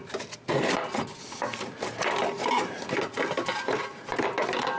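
Thin aluminium exhaust-manifold heat shield being worked into place by hand, scraping and clanking against the surrounding engine metal in a run of irregular knocks and rubs.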